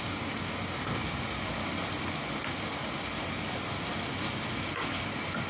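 Tableware at a meal: fork and chopsticks knocking lightly against plates and bowls, four short separate clicks, the first about a second in and the sharpest about five seconds in, over a steady room hum.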